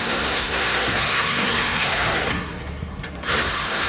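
Power tool spinning a 10 mm socket to run down and tighten an exhaust hanger bolt. It runs in two bursts, the first about two and a half seconds long, then a brief pause, then another burst near the end.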